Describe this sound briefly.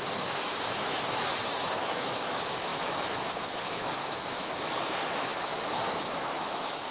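BAE Hawk T1 jet trainers taxiing at low power: the Adour turbofans' steady high whine over a rushing hiss.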